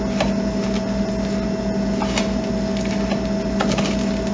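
Steady low electrical hum, with a few faint light clicks and taps from bowls and utensils being handled.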